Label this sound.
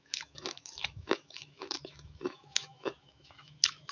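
chewing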